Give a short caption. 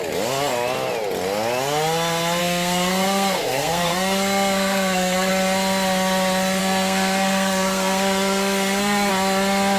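Stihl two-stroke chainsaw running, its engine pitch swinging up and down over and over as the throttle is worked.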